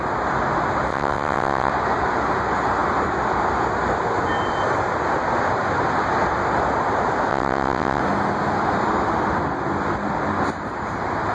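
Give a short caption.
Steady rushing noise of street traffic, with a couple of faint clicks.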